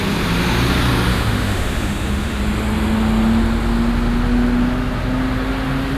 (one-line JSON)
{"title": "南迴公路19號, Xinxianglan, Taimali Township - Beside the road", "date": "2018-04-01 15:19:00", "description": "Beside the road, Traffic sound, Bird cry, Karaoke", "latitude": "22.58", "longitude": "120.99", "altitude": "12", "timezone": "Asia/Taipei"}